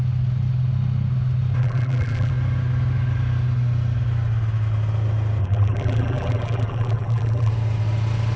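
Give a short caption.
Snowmobile engine running steadily under way along a snow trail, with a strong low drone. Its note steps up and down abruptly a few times.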